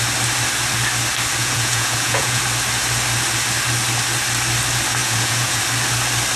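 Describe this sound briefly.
Food sizzling steadily in a frying pan, with scattered small pops and crackles.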